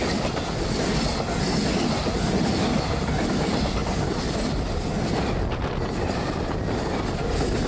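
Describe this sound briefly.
Level-crossing warning bell ringing in a steady repeating pattern as a train approaches.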